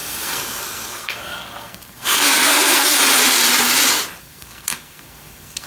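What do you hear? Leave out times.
A person blowing by mouth across wet acrylic paint to push a poured cell out into a bloom.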